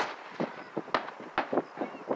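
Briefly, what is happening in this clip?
Aerial firework shells bursting.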